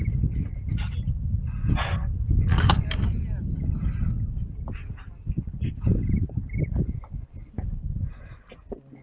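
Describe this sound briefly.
Outdoor field recording of hikers on a gravel trail.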